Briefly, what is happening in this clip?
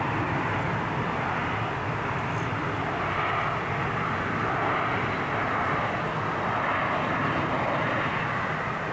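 Embraer 175 regional jet on its take-off roll, its twin GE CF34 turbofans at take-off power: a steady rumble with whining tones that slide down in pitch as it passes.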